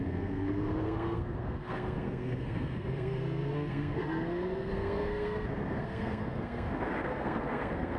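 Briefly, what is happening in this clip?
Inline-four sport-bike engine heard from the rider's helmet camera, its pitch climbing in long pulls as it accelerates and falling back as it shifts or slows, several times over, with a steady rush of wind noise underneath.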